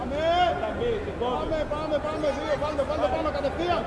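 Several people's voices calling out and talking over one another, with no clear words.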